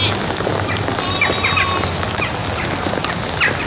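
Zwartbles lambs bleating: one clear bleat right at the start, then a few fainter, shorter bleats about a second in, over a light patter of rain.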